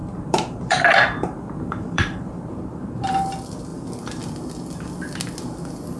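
A few sharp clinks of a glass bowl against a frying pan as sliced garlic is tipped in. Then, about three seconds in, a faint sizzle of garlic in hot oil starts and keeps going, with a few small pops.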